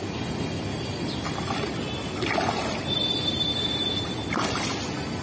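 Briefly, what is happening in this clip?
Hooked fish thrashing and splashing at the pond surface as it is brought to a landing net.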